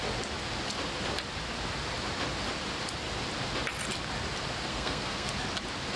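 Heavy rain falling steadily, an even dense hiss with a few faint clicks scattered through it.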